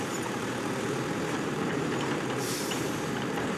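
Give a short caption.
Condor garbage truck with a McNeilus Autoreach automated side-loading arm working a row of curbside carts: the diesel engine and hydraulics run steadily, with sharp bangs of carts and lids at intervals and brief air-brake hisses.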